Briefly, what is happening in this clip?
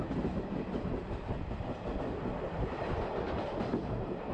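Moka Railway passenger coach running along the track behind steam locomotive C11 325, heard from inside at the window.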